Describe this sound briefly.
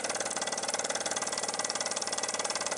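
Unrestored Australian-made Parken toy live-steam engine running steadily at speed, with a rapid even chuffing and a hiss of steam.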